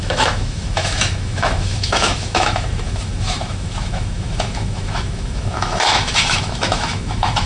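Handling noises of unpacking a new oil filter: short rustles and light clicks as the filter is taken out of its cardboard box and turned in the hands, with one louder knock about six seconds in.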